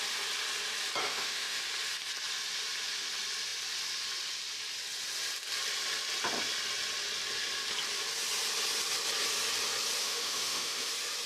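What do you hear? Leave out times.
Chopped tomatoes hitting hot ghee with browned onion and garlic in an aluminium pressure cooker pot, setting off a loud, steady sizzle. A few knocks of the stirring spoon against the pot come through.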